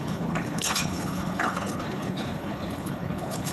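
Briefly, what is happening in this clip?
A metal security chain and padlock clinking and rattling as they are handled around a motorcycle's front wheel, in scattered short clinks.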